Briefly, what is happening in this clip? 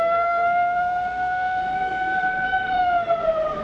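A wailing siren in slow cycles: it falls away.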